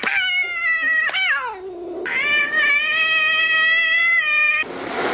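A white cat yowling in two long drawn-out cries, the first rising and then falling in pitch, the second held steady, followed by a short hissing noise near the end.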